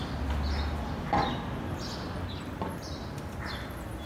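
Outdoor ambience with small birds chirping briefly again and again in the trees, over a low rumble, and one sharp knock about one and a half seconds in.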